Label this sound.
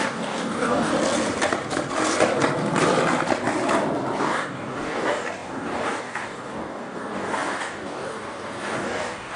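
skateboard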